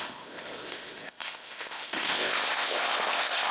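Brown kraft packing paper and a paper bag rustling and crinkling as they are handled and pulled out of a cardboard box. The rustling is light at first, then becomes a dense, louder crackle about one and a half seconds in.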